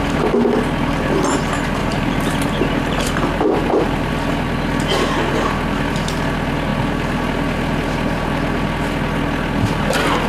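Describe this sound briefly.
A vehicle engine running steadily.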